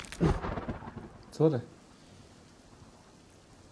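A loud thunderclap right at the start, rumbling away over about a second, followed by steady rain.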